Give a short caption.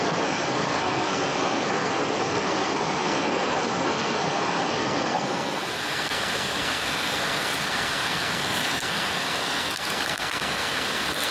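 Steady rush of a flowing river.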